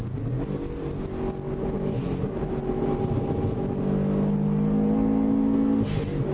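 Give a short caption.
Car engine driven hard on a race track, its pitch repeatedly climbing under acceleration and dropping sharply on lifts and gear changes. Wind buffets the microphone mounted outside the car.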